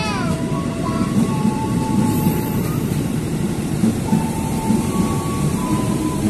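KRL Commuter Line electric train running past the platform, with steady noise from the cars and wheels and a few steady tones that shift in pitch. A brief falling tone sounds right at the start.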